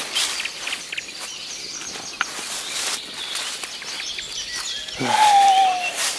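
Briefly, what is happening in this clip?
Footsteps crunching and rustling through dry fallen leaves on a forest path.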